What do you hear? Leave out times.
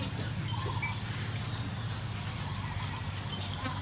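Steady chorus of insects trilling in rural outdoor ambience, with a low steady hum underneath, faint bird chirps and scattered short clicks.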